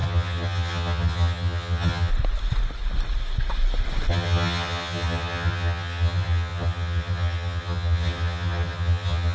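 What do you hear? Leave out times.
River water rushing and splashing around an inflatable packraft running over shallow riffles, with scattered splashes from paddle strokes.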